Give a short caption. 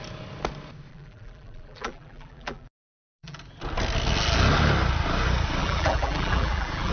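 Motorcycle engine: a few clicks over a faint low hum.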